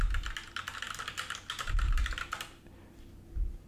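Fast typing on a computer keyboard, a quick run of key clicks that stops about two and a half seconds in, followed by a few more keystrokes.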